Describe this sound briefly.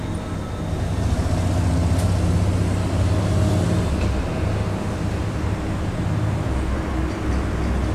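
Low, steady drone of propellers and turboprop engines from a formation of Canadair CL-415 water bombers and a Dash 8 Q400 passing overhead.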